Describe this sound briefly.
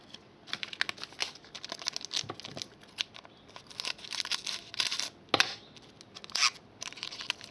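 Trading cards and their foil and cardboard packaging being handled: crinkling, rustling and light clicks.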